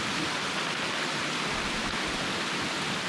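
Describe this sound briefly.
Small waterfall cascading over rocks into a shallow creek: a steady rush of running water.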